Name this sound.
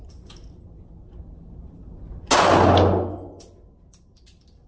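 pistol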